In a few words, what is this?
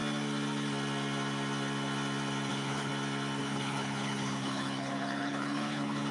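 motorcycle engine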